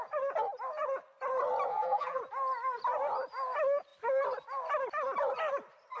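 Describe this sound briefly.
A pack of young bear hounds barking treed at the base of a tree where a bear is treed.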